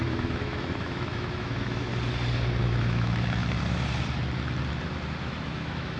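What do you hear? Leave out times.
Motorcycles and cars passing one after another, each swelling and fading.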